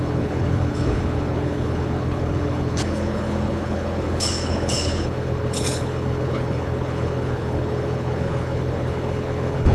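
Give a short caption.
Hand tools working on a truck's engine and exhaust during reassembly.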